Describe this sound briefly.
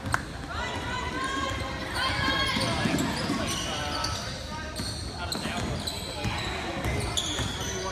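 Basketball game heard from the stands of a gymnasium: players and spectators calling out, with the ball bouncing on the hardwood floor.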